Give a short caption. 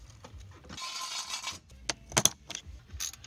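A quick run of sharp metallic clanks, clinks and knocks from car-lifting gear and hand tools being set down and handled.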